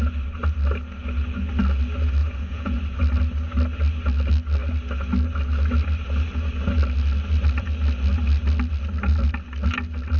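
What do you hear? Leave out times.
Wind buffeting the camera microphone and water rushing and spraying past the hull of a Catri 24 foiling trimaran sailing at about 20 knots: a steady heavy rumble with a constant hiss and some faint steady tones over it.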